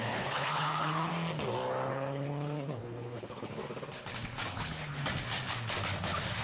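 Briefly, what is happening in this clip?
Rally car engines at full throttle, each rising in pitch in sweeps and dropping sharply at every gear change, several times. One is a Mitsubishi Lancer Evolution accelerating out of a loose-surface corner.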